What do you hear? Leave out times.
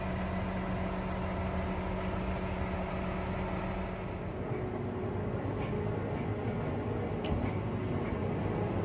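Combine harvester engines running: first a Claas combine driving off along the road with a loud low drone.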